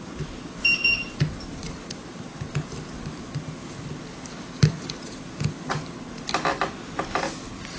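Small plastic and metal parts of a robot kit being handled, with scattered light clicks and knocks as motor cable connectors are fitted; the sharpest knock comes about four and a half seconds in. A short high beep sounds once about half a second in.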